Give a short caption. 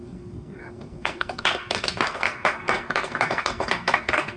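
Applause.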